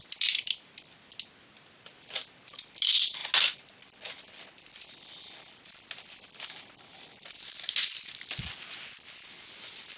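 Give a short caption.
A cardboard Panini Prizm trading-card box being torn open, its wrapping and the foil card packs inside rustling and crinkling. It comes in scattered short tears and rustles.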